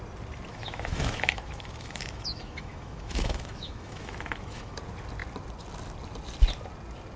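Birds splashing and fluttering their wings in a bird bath, in short bursts about half a second in and again about three seconds in, with a few brief high chirps. A single sharp knock comes near the end.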